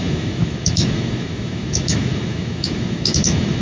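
Light computer mouse clicks, about one a second, several in quick pairs, over near-silent room tone.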